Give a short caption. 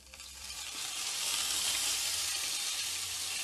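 Olive oil sizzling hard in a hot frying pan with a chili pepper and a dash of Tabasco just added, throwing up steam.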